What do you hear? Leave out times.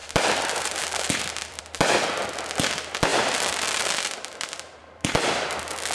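Big Fireworks 'Flash Bang' 500-gram aerial repeater cake firing shot after shot.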